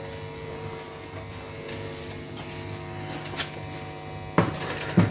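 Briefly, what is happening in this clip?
A steady electrical-sounding hum.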